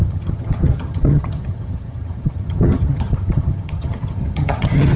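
Typing on a computer keyboard: a run of irregular key clicks, with a couple of louder knocks among them.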